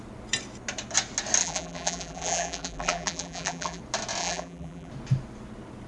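Steel lift cable and metal hardware rattling and clicking as the equalizer cable is handled and fed through the lift's pulleys. It is a run of rapid, irregular metallic clicks for about four seconds, then a single knock.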